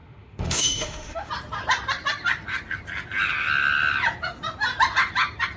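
A person's voice: a sudden outburst, then a quick run of short laughter-like bursts with a drawn-out cry in the middle.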